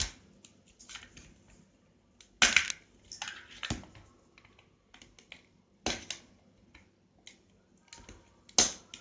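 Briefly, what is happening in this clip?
Scattered clicks and knocks of a plastic blender base being handled and worked with tools.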